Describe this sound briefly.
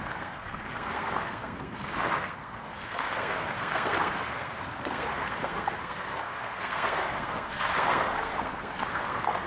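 Small waves breaking gently on a sandy beach, heard close up.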